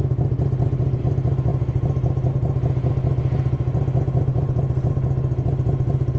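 Hyosung GV250 Aquila's V-twin engine idling steadily.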